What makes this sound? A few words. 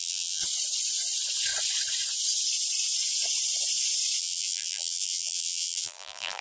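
angle grinder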